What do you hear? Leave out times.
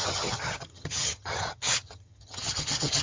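Pencil scratching and rubbing across paper in quick sketching strokes. It comes in runs.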